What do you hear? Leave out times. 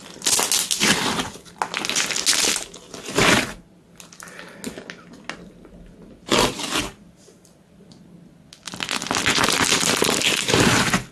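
Crunchy slime packed with foam beads being squeezed and kneaded by hand, giving a wet crackling and popping. A few separate squeezes come first with short pauses between them.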